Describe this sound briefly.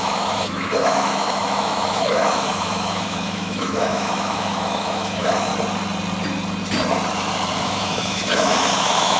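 Stainless-steel colloid mill grinding machine running with a steady hum.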